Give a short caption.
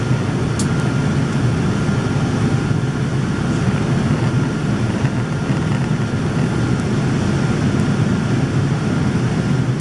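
Boeing 787-9 cabin noise in flight, heard from a window seat over the wing: a steady deep rumble of engines and airflow.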